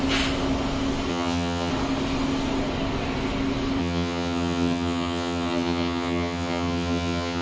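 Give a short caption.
Inside a moving metro train: the steady running rumble of the carriage on the track under a constant low hum.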